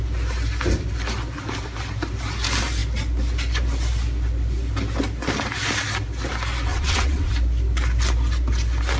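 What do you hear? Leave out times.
Rustling and crinkling of a blue surgical gown and a paper-like wrap sheet being folded and smoothed by hand, in irregular scratchy bursts with a couple of sharper clicks, over a steady low hum.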